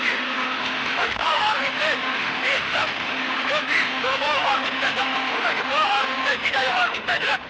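Rally car engine running at speed, heard inside the cabin, with a voice talking over it throughout; the engine note drops near the end.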